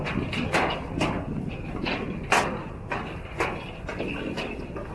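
Footsteps of several people on a steel footbridge's metal deck, clanking underfoot in an irregular run of sharp knocks, several a second, with one louder knock about two seconds in.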